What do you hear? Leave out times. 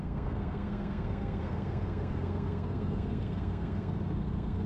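Road traffic heard while travelling along a busy road: a steady engine hum under loud road and wind noise, with vehicle horns sounding.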